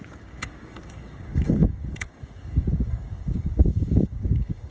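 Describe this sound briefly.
A few sharp plastic clicks as an outboard's primer lever assembly is wiggled loose from the lower cowl by hand.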